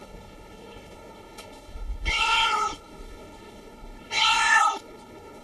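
A domestic cat meowing twice, about two seconds apart. Each meow lasts under a second and rises then falls in pitch.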